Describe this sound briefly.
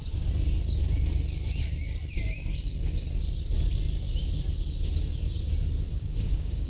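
Birds chirping and singing in short scattered phrases, over a steady low rumble.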